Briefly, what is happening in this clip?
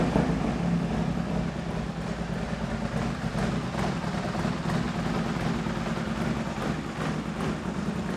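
Harley-Davidson Milwaukee-Eight V-twin, built out to a 143 cubic inch MHP Dominator, idling steadily through a Thunderheader 2-into-1 exhaust.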